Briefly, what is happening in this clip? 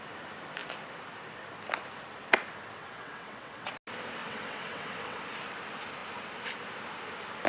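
A steady high insect trill from night insects, with a handful of sharp scuffs and taps of sneakers on pavement as two people step and shift their feet.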